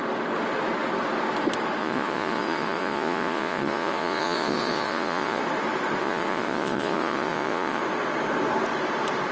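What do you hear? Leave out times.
Car cruising at about 35 mph, steady engine and tyre noise heard from inside the cabin, with a few brief clicks and knocks scattered through it.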